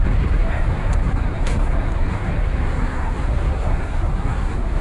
Songhu Road, Yangpu District - walking on the road
Aircraft flying through, Environmental sounds, in the Street, Suburbs, Traffic Sound, Beat sound construction site, Binaural recording, Zoom H6+ Soundman OKM II
Shanghai, China, 25 November 2013, ~12:00